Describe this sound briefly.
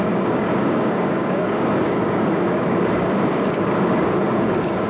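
Steady in-flight cabin noise of an Embraer E-175's General Electric CF34-8E turbofans and rushing air, heard from a window seat by the wing.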